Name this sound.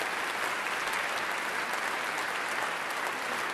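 applause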